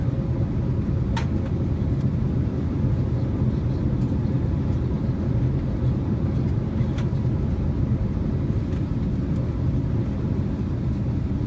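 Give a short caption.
Steady low drone of an Airbus airliner's cabin in flight: engine and airflow rumble.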